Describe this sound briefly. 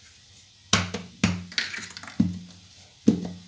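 Wooden rolling pin working a sheet of puff pastry on a hard countertop.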